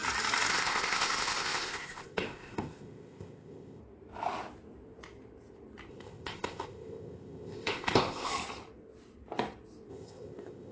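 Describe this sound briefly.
Hard plastic toy pieces clicking and clacking as they are handled and set down.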